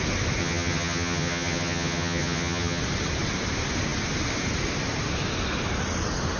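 Waterfall and rapids: whitewater rushing over rocks in a steady, even rush of water noise.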